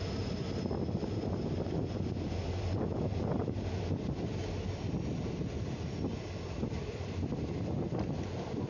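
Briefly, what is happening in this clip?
Passenger express train running at speed, carriage and wheel noise heard from an open coach doorway, with a steady low hum underneath.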